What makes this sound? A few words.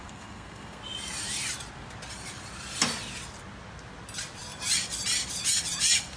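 spatula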